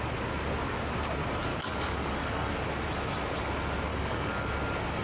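Steady rush of flowing river water, with one sharp click a little under two seconds in.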